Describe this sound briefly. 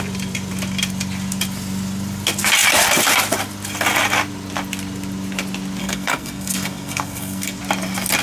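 A small dog playing with a white plastic ring from a washing machine, knocking it about, biting it and scraping it over cardboard and concrete: irregular clicks and clatters throughout.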